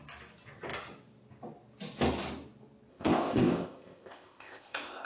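Kitchen rummaging at the refrigerator: a run of short knocks and clatters as doors, shelves and food containers are handled, the loudest just under three and a half seconds in.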